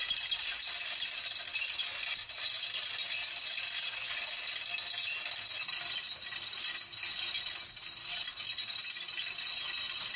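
Hand-cranked Walters Fencing wire winder reeling in rusty barbed wire, a steady run of rattling and clicking as the wire feeds onto the steel reel.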